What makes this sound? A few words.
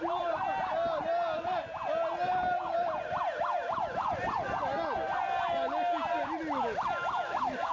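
siren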